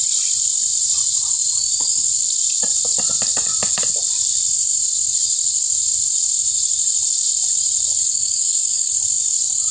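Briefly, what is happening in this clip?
A continuous high-pitched insect drone, steady in pitch and level.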